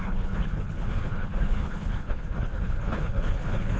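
Steady low rumble of a moving public passenger vehicle, heard from inside the crowded cabin.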